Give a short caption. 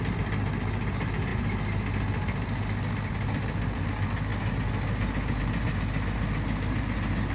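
Tractor-mounted Gahir Nippy45 mini combine harvester running as it cuts paddy: a steady engine drone with a strong low hum.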